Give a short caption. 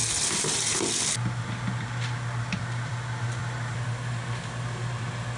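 Pan-frying a salmon steak in oil in a frying pan: a steady low hum under frying noise.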